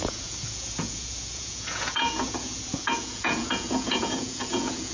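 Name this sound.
wire brush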